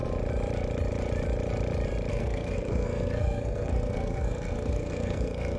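Boat's engine running steadily with a rapid low thudding.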